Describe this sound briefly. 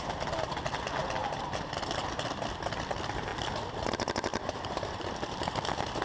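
Many paintball markers firing across the field: a dense, continuous crackle of rapid pops, with players' voices mixed in.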